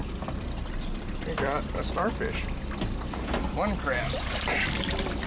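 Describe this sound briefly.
A wire crab pot hauled up out of seawater by its rope, with water pouring and dripping off the mesh as it is lifted aboard, over a steady low hum.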